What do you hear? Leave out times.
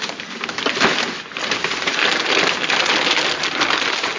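Clear plastic wrapping being pulled off a large cantilever umbrella and crumpled up by hand.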